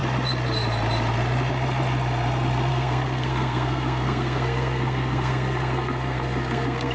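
Komatsu crawler bulldozer's diesel engine running steadily under load as the dozer pushes a blade of dirt to level the ground. The engine note rises slightly about a second in, and the sound cuts off abruptly near the end.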